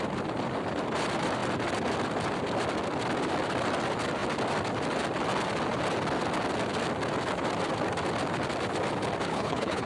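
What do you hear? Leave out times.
Wind rushing past an open window of a moving passenger train, over the steady rumble of the train running on the track.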